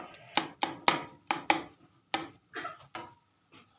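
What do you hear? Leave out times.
A slotted spatula scraping and tapping against a frying pan as thick date paste is stirred and mashed with butter, in irregular runs of strokes with short pauses.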